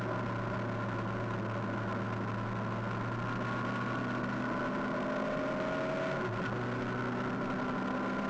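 Motorcycle engine running at steady revs: a constant drone heard from the bike-mounted camera while riding.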